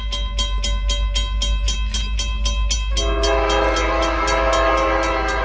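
Doubleheaded steam locomotives working hard: fast, even exhaust chuffs, about five a second, over a deep rumble. About three seconds in, a steam whistle starts sounding a long chime chord.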